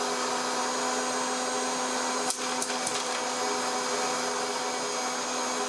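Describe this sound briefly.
Snoopy Popcorn Push Cart hot-air popcorn machine running.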